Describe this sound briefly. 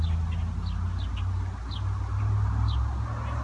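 Small birds chirping, a scattering of short, high, falling chirps, over a steady low rumble.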